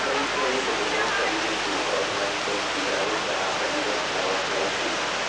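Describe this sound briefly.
Rushing whitewater of a canoe slalom course, a steady roar, with voices talking indistinctly over it.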